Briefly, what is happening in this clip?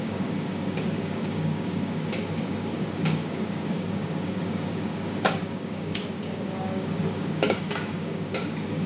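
Metal skimmer and spatula clinking and knocking against steel pans and trays, a dozen or so scattered strikes, over the steady hum of a commercial kitchen extractor hood.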